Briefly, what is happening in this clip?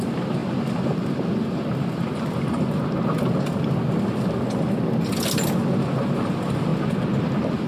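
Car rolling slowly along a gravel track, heard from inside the cabin: a steady low rumble of tyres crunching over the stones, with a few sharp ticks of stones.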